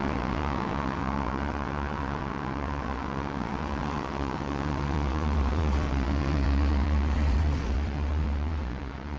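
City street traffic: steady road noise, with one vehicle's low engine rumble growing louder from about halfway through and fading again near the end as it passes.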